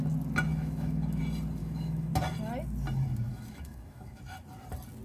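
Slotted spatula scraping and clicking against a frying pan as fried chicken wings are moved, with a light sizzle from the pan. A steady low hum runs underneath and stops a little past halfway.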